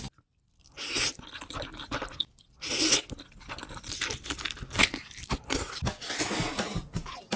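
Close-miked eating sounds: slurping of spicy instant noodles and wet chewing with crunchy bites, in irregular bursts after a brief silence.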